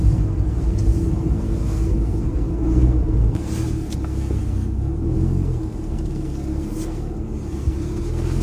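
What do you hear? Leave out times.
Hatchback car's engine and tyre rumble heard from inside the cabin while driving slowly.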